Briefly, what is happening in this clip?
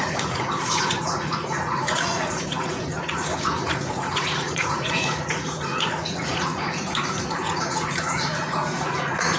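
Eating sounds: wet chewing, lip smacks and fingers mixing rice and fish on a steel plate, a scatter of small moist clicks over a steady low hum.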